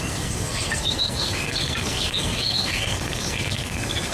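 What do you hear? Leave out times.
A nightingale singing a busy, varied run of chirps, whistles and rapid trills over the steady rush of a waterfall.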